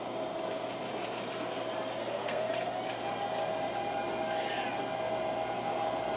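Interior of an MTR Tung Chung Line CAF-built train pulling away from a station: steady running noise under a traction-motor whine that rises in pitch about two seconds in as the train picks up speed.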